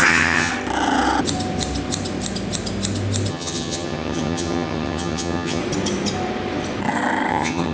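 Shih Tzu puppy growling in protest at being held for grooming, in two bouts: one about half a second in, with a rising whine, and another near the end. Quick snips of grooming scissors come in between.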